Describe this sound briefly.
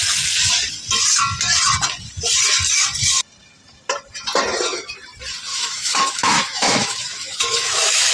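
A spatula stirring and scraping thick masala paste in an aluminium kadai over a wood fire.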